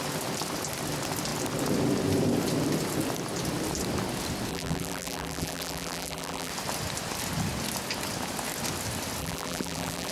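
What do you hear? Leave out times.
Steady rain falling, pattering with many small drops.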